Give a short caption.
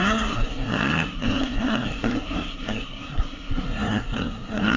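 Yamaha YZ250F motocross bike's 250cc four-stroke single-cylinder engine revving hard and dropping back again and again, as a rider runs a motocross track. Its pitch climbs and falls in repeated sweeps, with rushing noise and short knocks throughout.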